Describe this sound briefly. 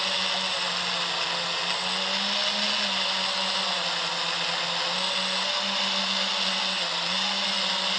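Electric motors and propellers of an FPV quadcopter whining in flight, heard from its onboard camera, the pitch wavering up and down with the throttle.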